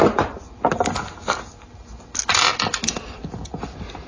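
Metal clicks and scrapes from a Suntour Cyclone Mk II bicycle rear derailleur being handled and worked with an Allen key. They come as a handful of separate sharp taps, the loudest right at the start and a cluster about two and a half seconds in.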